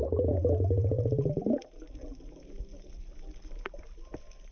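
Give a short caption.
Underwater recording with scattered knocks and taps.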